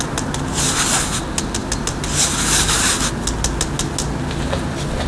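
Flour being sifted through a fine stainless steel mesh sieve into a bowl: a soft, hissing rustle of powder through the mesh in two stretches, with many light taps of fingers on the sieve, a quick run of sharper ones in the second half.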